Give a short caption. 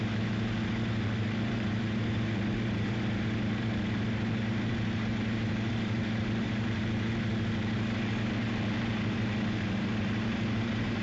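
Cessna 172's piston engine and propeller droning steadily, heard from inside the cabin.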